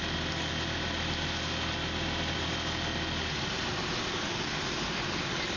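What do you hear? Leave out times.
Vehicle engine running, heard from inside the cab while driving through rain, under a steady hiss of rain and wet road.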